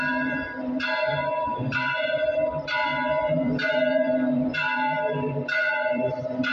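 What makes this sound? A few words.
temple bell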